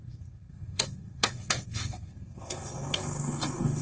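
Socket wrench tightening the 17 mm swing-arm pivot nut on a Yamaha Vixion: sharp metallic clicks come at uneven intervals, then more busily from about two and a half seconds in.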